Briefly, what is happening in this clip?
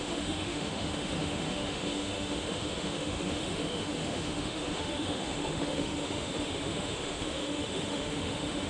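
Iwata Hakone spray gun hissing steadily as it lays down a first coat of clear, over a steady low hum.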